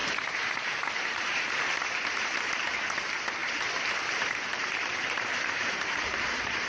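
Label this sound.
crowd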